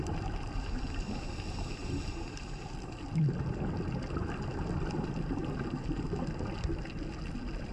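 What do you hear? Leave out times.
Underwater sound of a scuba dive: steady rushing and gurgling water, with loud bubbling bursts of regulator exhaust bubbles.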